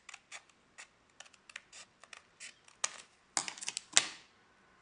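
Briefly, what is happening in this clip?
Small scissors snipping through a sheet of paper.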